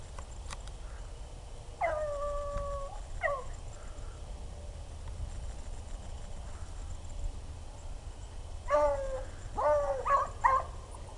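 Beagles baying as the pack works a rabbit's track: one long drawn-out bay about two seconds in, a short one right after, then a run of several quicker bays near the end.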